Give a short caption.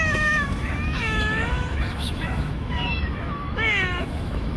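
Cats meowing repeatedly: about seven drawn-out meows that bend in pitch.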